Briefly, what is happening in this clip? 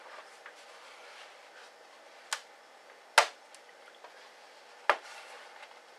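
Aluminium bottom cover of a mid-2009 MacBook Pro being worked loose by hand: about five sharp clicks with brief light metallic rattles.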